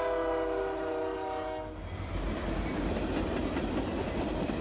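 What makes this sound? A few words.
freight train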